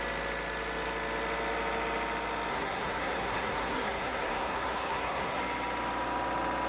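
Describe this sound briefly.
Truck engine running and driving the hydraulics of a Tadano Super Z250 loader crane while the crane is worked. The steady running note's tones slide and shift several times as the boom moves.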